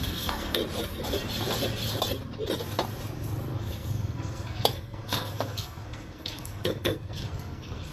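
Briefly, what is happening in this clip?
Metal spatula and ladle scraping and clanking against woks as fried rice is stir-fried.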